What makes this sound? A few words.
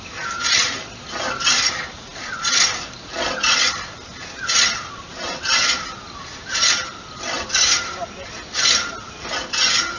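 hand saw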